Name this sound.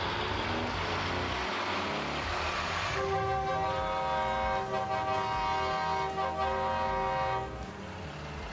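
truck horn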